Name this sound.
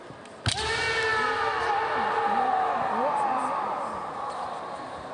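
kendo strike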